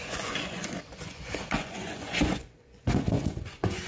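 Molded paper-pulp packaging insert scraping and rubbing against the inside of a cardboard box as it is lifted out, with a few sharp knocks; a louder cluster of knocks and scrapes about three seconds in.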